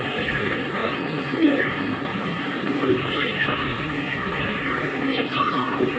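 Steady rush of running water, with a few faint high chirps near the end.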